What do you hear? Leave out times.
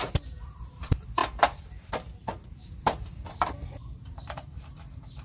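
Hands working on a motorcycle's rear wheel and swingarm: irregular light metal clicks and knocks as small parts, screws and the chain guard are handled, about a dozen in all.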